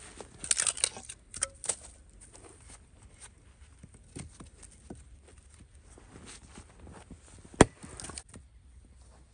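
Scattered rustling and light knocks, then a single sharp axe strike into wood about seven and a half seconds in.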